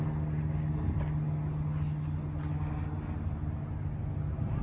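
First-generation Ford Mustang coupe's engine running at a steady idle as the car creeps slowly along; the steady engine note drops away near the end.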